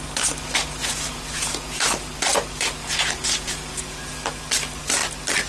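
Tarot deck being shuffled by hand: a string of irregular sharp card snaps.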